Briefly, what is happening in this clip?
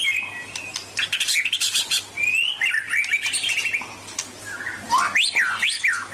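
White-rumped shama (murai batu) singing a long, unbroken run of varied whistled phrases with quick rising and falling notes, broken by a few rough chattering bursts.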